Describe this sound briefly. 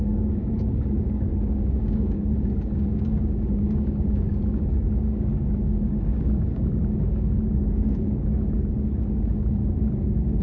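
Airliner engines heard from inside the cabin.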